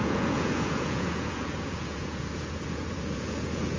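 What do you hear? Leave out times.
Breaking surf as a steady roar on the beach, under a constant low engine hum.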